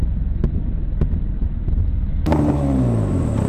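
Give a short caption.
Benelli TNT 300 parallel-twin motorcycle engine heard from the rider's seat.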